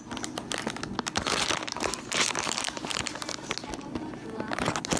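Plastic snack bag crinkling as it is handled close to the microphone: a run of sharp crackles, loudest near the end.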